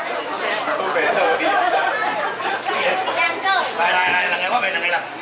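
A crowd of people talking over one another, with one voice wavering up and down about three and a half seconds in.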